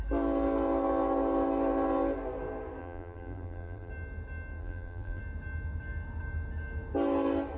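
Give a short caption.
Nathan K5LLA five-chime horn on a Union Pacific SD70AH locomotive.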